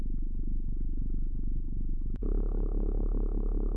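Car subwoofer enclosure with passive radiators playing a steady deep bass tone with a mechanical vibrating, flopping buzz over it. About two seconds in it cuts with a click and comes back louder and harsher. The noise comes from a failing passive radiator whose gasket is coming apart.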